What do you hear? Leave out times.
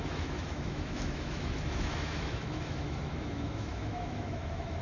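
Cummins L9 inline-six diesel engine and ZF EcoLife transmission of a 2019 Nova Bus LFS heard from inside the cabin while the bus is under way.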